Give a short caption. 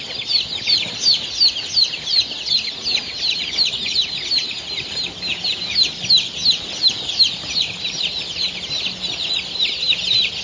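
A large brood of native Khmer rice-field chicks peeping continuously, a dense chorus of many high, short, falling peeps overlapping without a break.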